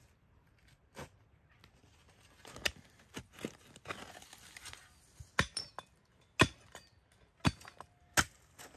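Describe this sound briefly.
Hand digging in stony soil.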